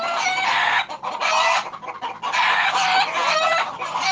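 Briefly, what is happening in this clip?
Frightened roosters squawking and cackling in alarm.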